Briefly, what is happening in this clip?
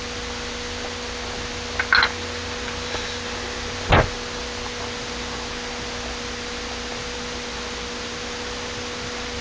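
A faint steady electrical hum, broken by three brief knocks or clicks.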